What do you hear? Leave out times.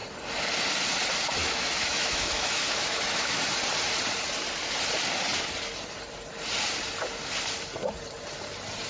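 Asian elephant feeding, its trunk sweeping and gathering grass and dry leaves from the ground: irregular rustles and crackles.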